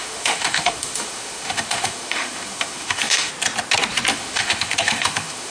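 Typing on a computer keyboard: irregular runs of key clicks, with a short pause a little before halfway through.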